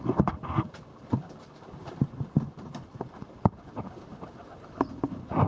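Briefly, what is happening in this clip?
Young Serbian highflyer pigeons in a loft flapping their wings. There are scattered sharp wing claps and short flurries of wingbeats.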